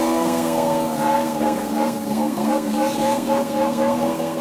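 Engine and propeller of an AJ Slick aerobatic RC plane running steadily while it hangs nose-up on its prop, the pitch wavering slightly.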